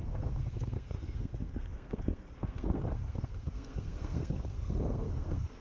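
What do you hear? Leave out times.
Mountain bike ridden fast down a dirt trail: wind buffeting the microphone and tyres rolling over the dirt, with frequent clicks and rattles from the bike over bumps.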